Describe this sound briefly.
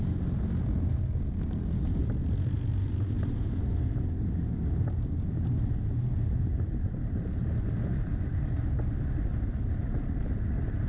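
Junior dragster's single-cylinder engine running steadily as the car rolls along, a dense low rumble on the on-board camera.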